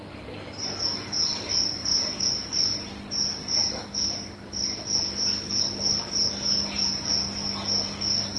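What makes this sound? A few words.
cricket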